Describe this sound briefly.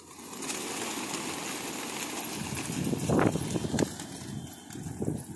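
A large flock of pigeons, some 700 birds, landing together.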